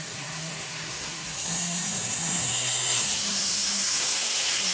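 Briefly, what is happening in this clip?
Super farm pulling tractor's diesel engine running at full power as it drags the weight sled, its pitch rising and falling through the run.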